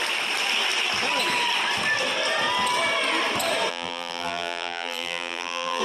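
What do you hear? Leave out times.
A basketball bouncing and being dribbled on a gym's hard floor, the bounces echoing in the hall, amid spectators' voices and shouts.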